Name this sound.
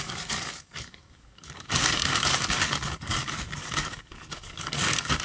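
paper bag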